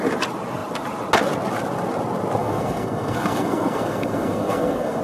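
Skateboard wheels rolling on concrete and asphalt, a steady grinding roll. A light click comes about half a second in, and a single loud clack of the board striking the ground a little over a second in.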